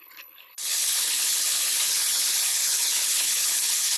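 Steady sizzling hiss of chicken breast strips frying in butter in a skillet, starting abruptly about a second in.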